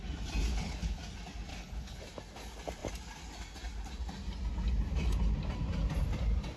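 Freight train passing, led by an EMD GP60 and a GP25XE diesel locomotive: a steady deep rumble with a few sharp clicks of wheels on rail. The sound grows louder after about four seconds as the tank cars roll close by.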